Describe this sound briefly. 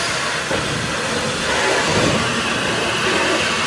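Narrow-gauge steam locomotive hissing steadily as steam escapes.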